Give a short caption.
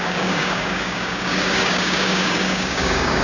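Bus engine running as the bus approaches, a steady hum getting gradually louder.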